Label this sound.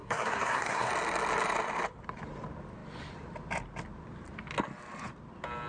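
jigsaw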